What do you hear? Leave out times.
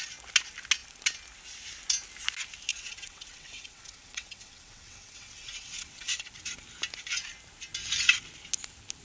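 Metal shovel scraping and scooping through gravel and hot embers around a stone fire pit, with scattered clinks of pebbles and light knocks. The embers are being piled onto a pot's lid.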